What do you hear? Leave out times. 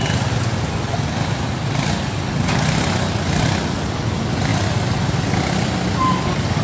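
Roadside traffic: engines of passing motorbikes and trucks running steadily.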